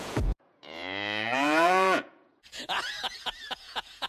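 A cow mooing: one long call, rising and then falling in pitch. About half a second after it ends comes a quick run of short, sharp sounds.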